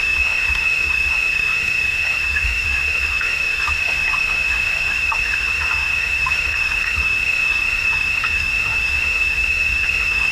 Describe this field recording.
Exploración del pantano realizada con hidrófonos. Un zumbido agudo que parece provenir de la maquinaria situada en caseta junto a la orilla es el sonido más omnipresente bajo la superficie.